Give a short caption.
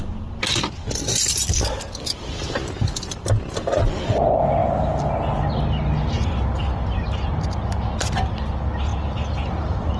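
Scattered clicks and short rattles of a plastic parking-assist sensor and its wiring connector being handled at a truck's front bumper.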